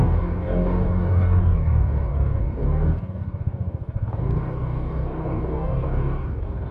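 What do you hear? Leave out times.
Yamaha Cygnus Gryphus scooter's single-cylinder engine pulling away and easing off several times, its note rising and falling in pitch, over steady road and wind noise.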